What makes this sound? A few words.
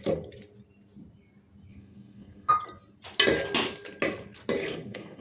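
pots and pans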